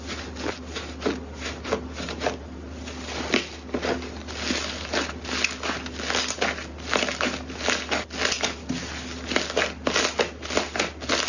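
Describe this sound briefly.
Slime pressed and kneaded by hand, giving a dense run of small crackles and pops over a steady low hum.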